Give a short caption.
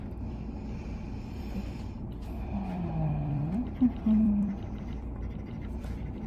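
A coin scratching the coating off a paper scratch-off lottery ticket in short strokes.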